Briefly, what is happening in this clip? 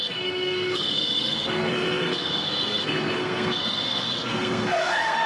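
Police car siren sounding a two-tone hi-lo wail.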